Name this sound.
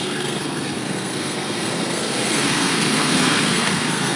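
traffic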